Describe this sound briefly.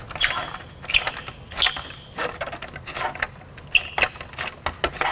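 Cigarette lighter receptacle being unscrewed and worked loose from a 1987–1993 Ford Mustang's plastic console top panel: irregular small clicks, scrapes and rattles of metal against plastic, with a handful of sharper clicks, a few of them ringing briefly.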